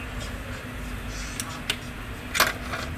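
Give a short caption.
A few light clicks and taps as painting supplies and paper are handled on a table.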